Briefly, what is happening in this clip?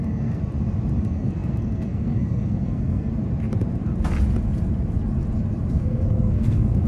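Cabin noise of an Airbus A330-900neo on its landing roll at night: a loud low rumble of wheels and engines.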